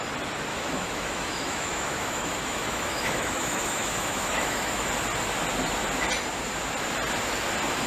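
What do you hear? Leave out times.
Wuppertal Schwebebahn suspension-railway car running on its overhead steel rail.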